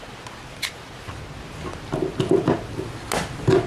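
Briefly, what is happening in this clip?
Handling sounds of USB cables and a plastic battery charging case: scattered light clicks as a connector is plugged in.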